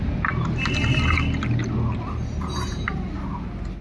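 Watermelon juice pouring from a stainless steel bowl into paper cups, a steady liquid pour. The sound briefly drops out near the end.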